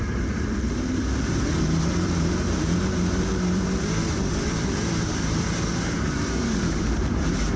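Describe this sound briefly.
Street stock dirt-track race car engine heard from inside the cockpit at racing speed, loud and continuous.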